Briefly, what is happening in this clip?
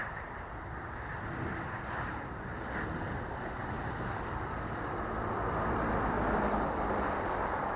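Jet noise from a Boeing 737-800's CFM56-7B engines as it lands and rolls out.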